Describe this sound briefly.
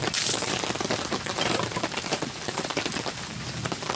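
Steady rain falling, a continuous hiss dotted with many small, sharp drop impacts.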